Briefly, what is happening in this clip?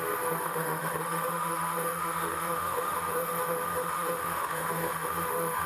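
Quadcopter drone's electric motors and propellers whining steadily, heard from its own onboard camera.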